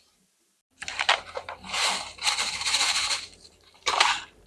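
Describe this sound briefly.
Lechuza-Pon mineral granules rattling and crunching in a clear plastic cup as they are scooped and poured into a small plant pot: a few short scrapes.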